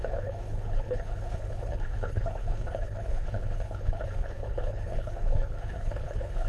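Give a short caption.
Underwater pond ambience heard through a submerged camera: a steady low hum under a constant fine crackling, with no distinct single events.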